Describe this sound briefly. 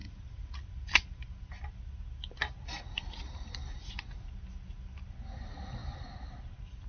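Hand work on a brass rifle case with a small case-prep tool: scattered light clicks and faint scraping of metal on brass.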